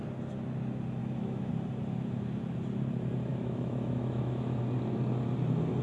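An engine running with a steady low drone, growing slowly louder over the last few seconds.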